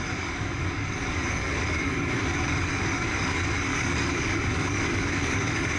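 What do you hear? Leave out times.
Dirt bike engine running steadily while riding, with wind rush over it.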